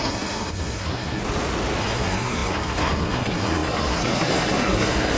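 Steady rushing noise of strong tornado winds.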